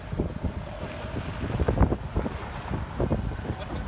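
Wind rumbling on the microphone outdoors, with scattered short knocks and thumps, the loudest about halfway through.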